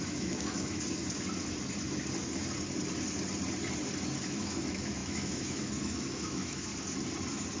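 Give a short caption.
Reef aquarium's water circulation: a steady rush of moving, falling water with a low hum underneath, unchanging throughout.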